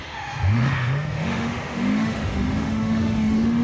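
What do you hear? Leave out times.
Rally car engines, a BMW E30 among them, revving hard through corners. The revs climb and drop again and again with gear changes and lifts off the throttle, in a run of short clips that cut abruptly from one car to the next.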